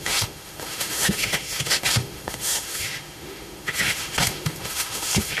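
Stiff paper cards being flipped through by hand, one slid behind another: soft rustles and scattered light flicks and taps of card on card. The sharpest flick comes about four seconds in.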